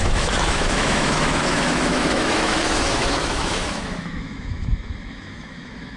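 INEOS Grenadier crawling over loose rock and gravel off-road: a loud, even rush of noise with wind on the microphone. About four seconds in it drops to a quieter low rumble, with a single knock a second later.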